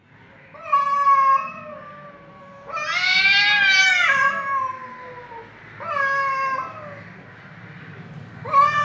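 Cats yowling at each other in a fight standoff: four long, wavering caterwauls a couple of seconds apart. The last one breaks into a harsh, noisy screech.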